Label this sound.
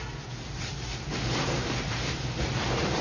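furniture packaging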